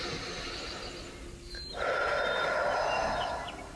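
A woman's slow, audible breath: a soft breath in, then a louder breath out starting about two seconds in.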